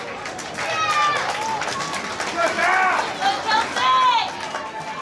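High-pitched shouts and calls carrying across a football ground, several voices at once, over the general chatter of spectators.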